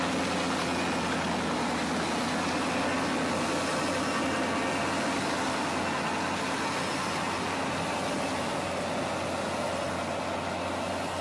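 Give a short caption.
Crawler tractor's diesel engine running steadily under load while it drags a ditcher through wet mud, heard close up.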